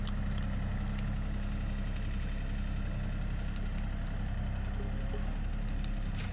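Engine idling steadily with a low, even hum, overlaid by a few sharp clicks or knocks, one right at the start and one near the end.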